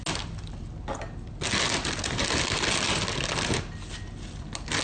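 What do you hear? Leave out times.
Chef's knife chopping cucumbers on a plastic cutting mat over a wooden board.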